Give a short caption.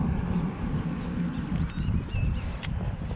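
Birds chirping in short rising-and-falling calls over a loud low rumble.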